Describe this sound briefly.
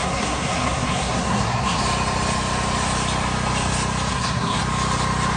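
Vacuum cleaner running steadily as its hose and narrow crevice nozzle are worked over car floor carpet.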